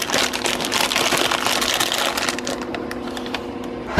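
Paper, cards and a plastic snack bag rustling and crinkling as hands rummage through a gift basket with shredded paper filler, growing quieter toward the end.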